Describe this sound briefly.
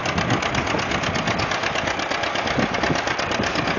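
1939 John Deere Model B tractor's two-cylinder engine running at low speed with an even popping exhaust beat while the tractor is driven, steady throughout with a few louder knocks.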